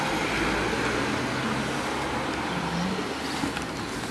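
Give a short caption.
Outdoor background noise.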